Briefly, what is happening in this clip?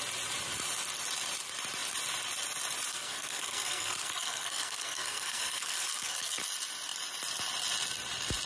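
Stick (SMAW) welding arc burning a cellulose-coated pipeline rod on steel pipe.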